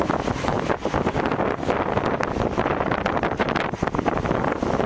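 Strong wind buffeting the microphone on deck of a sailing yacht under way, over a steady rush of sea along the hull.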